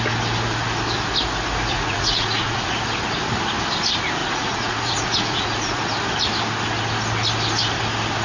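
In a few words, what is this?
river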